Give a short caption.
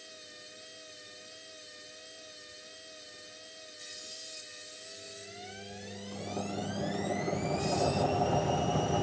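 Indesit front-loading washing machine's drum motor whining steadily at low speed.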